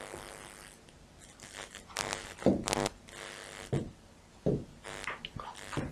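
Short taps and knocks of a pen on an interactive whiteboard screen, about half a dozen, the loudest about three seconds in, over a faint steady hum.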